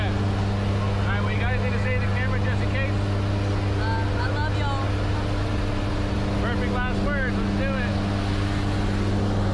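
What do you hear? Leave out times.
A jump plane's engines and propellers drone steadily, heard from inside the cabin, with unclear voices of the passengers over the noise.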